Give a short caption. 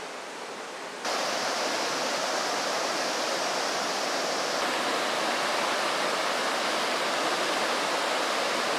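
Steady rushing of a small waterfall pouring over rock into a pool.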